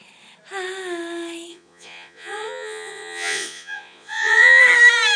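Seven-month-old baby girl making three drawn-out vocal sounds, the last the loudest and longest.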